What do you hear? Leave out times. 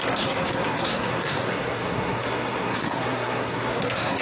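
Ratchet wrench clicking in several short runs as a starter mounting bolt is snugged up, over a steady low hum.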